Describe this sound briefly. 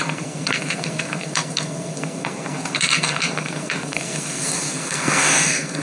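A Papillon crunching dry kibble from a Nina Ottosson Dog Tornado plastic puzzle feeder. Irregular crunches and small clicks as it noses at the plastic compartments.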